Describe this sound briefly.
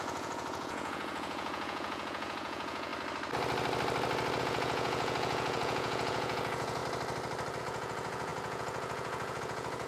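Single-cylinder diesel generator engine running with an even, rapid firing beat.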